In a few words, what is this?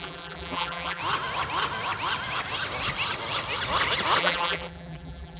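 ornithopter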